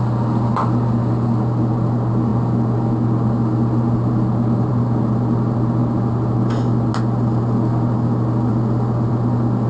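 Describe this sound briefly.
Steady hum of DC TIG welding on 304 stainless steel with an Eastwood TIG 200, the arc held unbroken.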